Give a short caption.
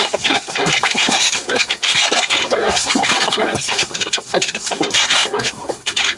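Philips steam iron sliding back and forth over a cotton towel on an ironing board: faint swishing and rubbing of fabric with scattered light scrapes and clicks.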